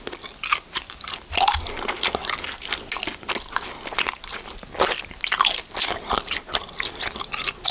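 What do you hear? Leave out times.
A person chewing bubblegum close to the microphone.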